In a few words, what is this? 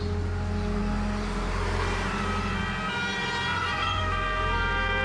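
siren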